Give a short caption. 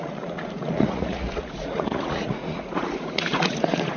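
Shallow river water running and lapping over rocks, with gusts of wind buffeting the microphone and scattered small knocks and splashes.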